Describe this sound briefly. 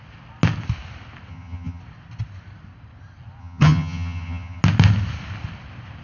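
Aerial fireworks shells bursting overhead: about eight loud booms at uneven intervals, each trailing off in a rolling echo.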